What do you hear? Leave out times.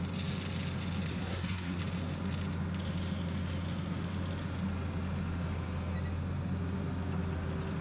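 Diesel engine of heavy earthmoving equipment running steadily under work, with a few short bursts of hissy noise over it.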